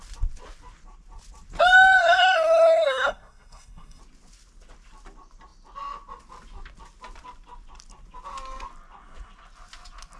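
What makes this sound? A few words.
rooster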